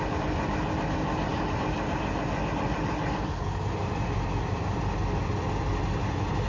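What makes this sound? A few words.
truck engine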